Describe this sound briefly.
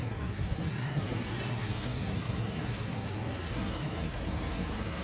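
Steady aircraft noise: an even rumble with a thin high whine above it, unbroken and without separate events.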